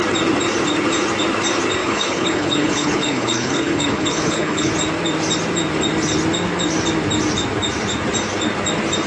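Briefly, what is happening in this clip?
Metal-turning lathe running steadily with a steel bar spinning in its chuck: an even machine hum with a fast, regular ticking over it.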